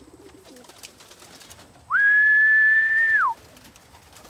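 A single long whistle about two seconds in, held on one steady pitch for about a second and a half, sliding up at the start and dropping away at the end: a fancier's call to bring returning racing pigeons down to the loft.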